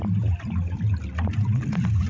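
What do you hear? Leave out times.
Water trickling and splashing as a fisherman works a bamboo lift net.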